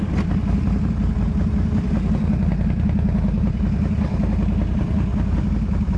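An ATV engine running steadily and loudly, its firing pulses dense and low-pitched, with no big rise or fall in revs.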